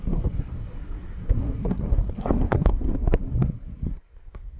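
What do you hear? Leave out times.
Strong wind buffeting the camera's microphone.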